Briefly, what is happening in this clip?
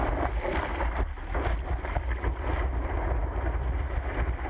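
Wind buffeting the microphone over a steady vehicle rumble, loud and fluttering.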